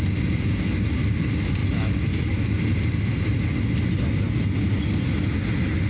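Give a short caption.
Steady low roar of jet engines and rushing air in the cabin of a Boeing 737 airliner on its landing approach with flaps extended.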